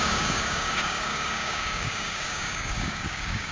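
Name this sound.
motorcycle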